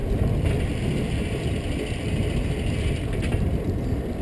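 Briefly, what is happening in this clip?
Bicycle being ridden on asphalt: a steady low rumble of tyres and wind on the microphone.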